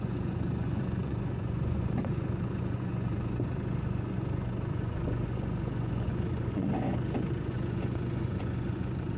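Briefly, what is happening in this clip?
Land Rover Discovery's engine running steadily at low revs as the 4x4 crawls slowly over rough forest ground, with a few brief knocks.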